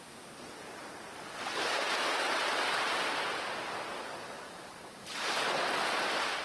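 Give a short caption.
Sea surf.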